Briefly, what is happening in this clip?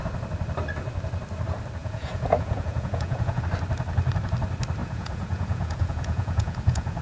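Wood fire in a homemade propane-tank wood stove drawing hard with its door open: a low, fluttering rumble of air rushing through the firebox and up the flue, with scattered crackles from the burning wood. The strong draw is the sign of a good draft through the newly added double-wall chimney pipe.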